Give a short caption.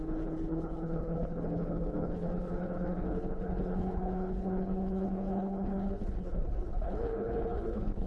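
Honda F20C four-cylinder engine in a Mk2 Ford Escort race car, heard loud from inside the cabin while driving hard on track. The engine note climbs slowly.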